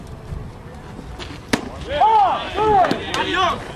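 A single sharp pop of a pitched baseball about halfway through, then several players and spectators yelling at once for about two seconds.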